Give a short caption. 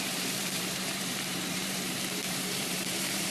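Hamburger patties frying in hot fat in a frying pan: a steady sizzle with small scattered crackles and pops.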